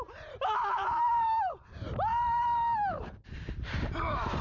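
A person's long, high-pitched yells, three in a row, each held on one note for about a second and then sliding down at the end.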